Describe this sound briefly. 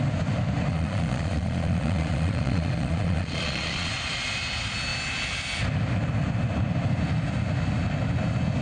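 A jet truck's jet engine running with its afterburner lit.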